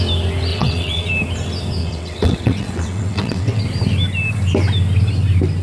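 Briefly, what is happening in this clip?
Outdoor ambience of small birds chirping in short high calls over a steady low hum, with scattered knocks and clicks.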